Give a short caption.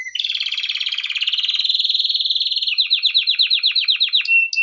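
Male canary singing long phrases of high-pitched, rapid trills and rolls, switching between different repeated notes.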